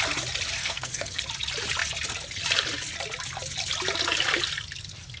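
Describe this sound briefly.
Water trickling and splashing as laundry is rinsed and wrung out by hand over a flowing irrigation watercourse, swelling and fading irregularly with a few sharp splashes.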